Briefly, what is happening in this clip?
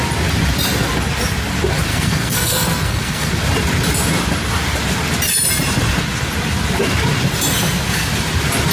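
Freight train's covered hopper cars rolling past on steel wheels: a steady low rumble.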